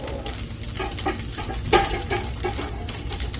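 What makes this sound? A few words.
frying pan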